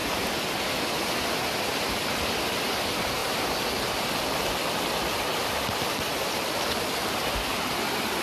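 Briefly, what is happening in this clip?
Mountain stream rushing over rocks, a steady even wash of water.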